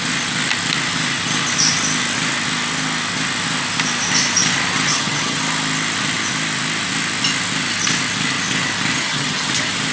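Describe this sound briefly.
Steady drone of a distant engine, with short high chirps scattered over it and a few sharp clicks.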